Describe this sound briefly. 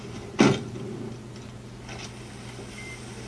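Film soundtrack heard through a TV speaker.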